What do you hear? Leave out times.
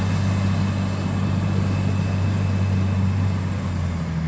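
A motor vehicle's engine running steadily.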